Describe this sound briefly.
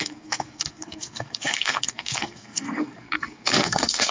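Clear plastic card sleeve and bag crinkling and crackling in the hands as a trading card is slipped into it, in several short bursts with pauses between them.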